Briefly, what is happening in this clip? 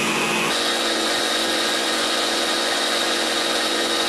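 Gravity-feed spray gun hissing with compressed air as it sprays primer onto car body panels.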